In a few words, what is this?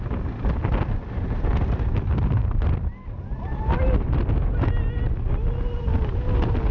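wind noise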